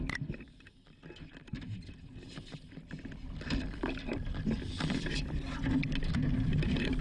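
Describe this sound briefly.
Muffled underwater noise picked up by a submerged camera.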